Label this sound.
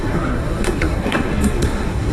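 background hum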